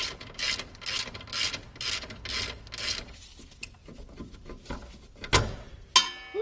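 Ratchet wrench with a 17 mm socket clicking in steady back-and-forth strokes, two to three a second, as the Miata's lower rear shock bolt is loosened. The clicking stops about three seconds in, and a couple of sharp metallic knocks follow near the end.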